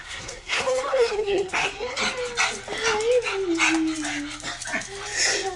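Pug whining almost without a break, a high wavering whine that slides down in pitch twice, with short sharp clicks in between. It is an excited greeting whine from a dog that has missed its owner.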